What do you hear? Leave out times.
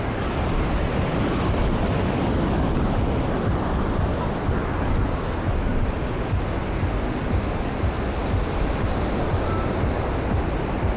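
Ocean surf breaking and washing up the beach.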